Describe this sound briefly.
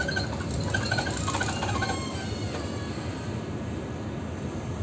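Tram running on its rails: a steady rumble of wheels and drive throughout.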